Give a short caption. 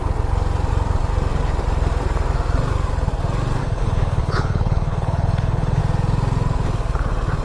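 Suzuki V-Strom SX 250's single-cylinder engine running as the motorcycle is ridden on a rough off-road track.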